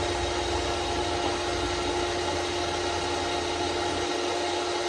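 Steady background machine hum with a constant mid-pitched tone over a low rumble.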